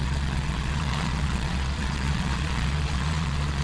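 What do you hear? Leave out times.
Outboard motor on a bay boat running steadily at speed, a low drone mixed with the rush of water from the wake.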